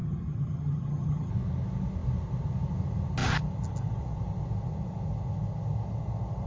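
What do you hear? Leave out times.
Steady low rumble.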